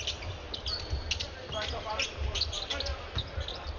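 Basketball being dribbled on a hardwood court, with repeated ball bounces and short sneaker squeaks on the floor.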